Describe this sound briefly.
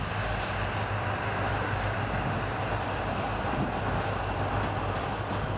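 Diesel-hauled container freight train pulling out and rolling past.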